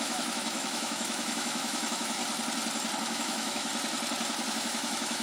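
Power tiller's single-cylinder diesel engine idling with a steady, even chugging.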